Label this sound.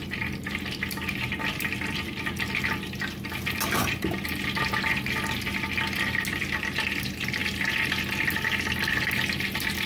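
frying oil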